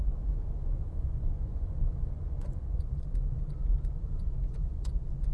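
A car driving: a steady low rumble of engine and road noise, with light clicks and rattles from about two and a half seconds in.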